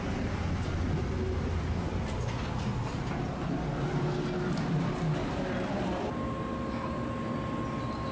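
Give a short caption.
Train noise from a JR 381 series limited express: first a low rumble inside the coach at the station.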